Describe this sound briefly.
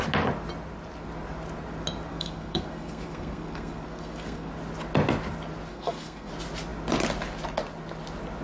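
Knife slicing an apple on a wooden cutting board: short, sharp knocks each time the blade meets the board, coming in quick runs of four to six with pauses between.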